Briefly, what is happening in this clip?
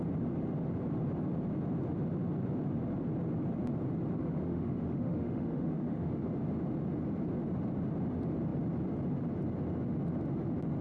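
Steady cabin noise of a jet airliner in cruise: the even rush of engines and airflow heard from inside the cabin.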